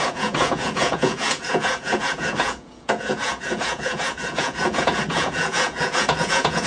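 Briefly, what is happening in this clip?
Flat metal file worked two-handed across a hardwood part, rasping in quick back-and-forth strokes.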